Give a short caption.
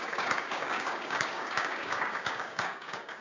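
Audience applauding.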